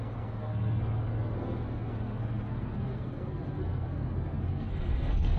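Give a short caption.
Diesel locomotive engine running steadily out of view, a low hum that slowly grows louder.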